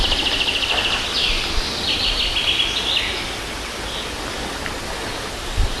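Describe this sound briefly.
Forest ambience.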